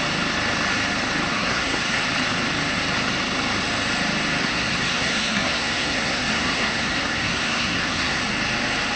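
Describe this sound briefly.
Eurocopter EC135 twin-turbine helicopter running on the ground with its rotor turning: a steady turbine whine over the rotor noise, unchanging.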